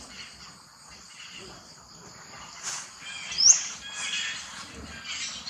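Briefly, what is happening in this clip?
Birds chirping over a steady high insect drone.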